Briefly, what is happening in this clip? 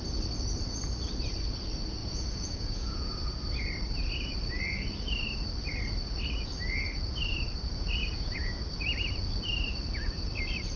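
Creamy-bellied thrush (sabiá-poca) singing.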